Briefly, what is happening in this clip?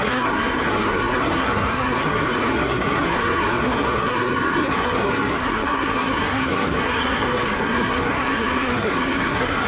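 Inside a Hokuso Railway 7300-series electric train (Toyo late-type GTO-VVVF) cruising at over 100 km/h: steady wheel and rail noise with a steady whine over it.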